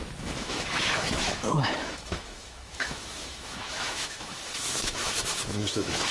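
Brief, indistinct talk near the middle and again toward the end, mixed with a few sharp knocks and clicks of handling noise.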